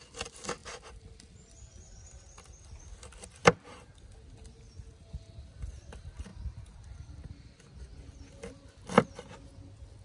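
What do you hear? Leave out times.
Chopping.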